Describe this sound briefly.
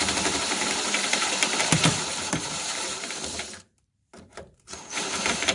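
Electric drill spinning a step drill bit, enlarging a hole in a metal door frame.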